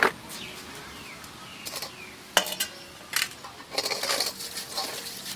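A stainless steel bowl and woven bamboo baskets knocked and set down on concrete, three sharp clinks and knocks, then tap water starts pouring into the metal bowl about two-thirds of the way through. Faint bird chirps sound in the background.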